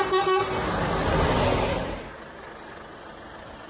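Truck horn giving three quick toots as the truck and trailer combination drives past on gravel. The driving noise drops away sharply a little over two seconds in.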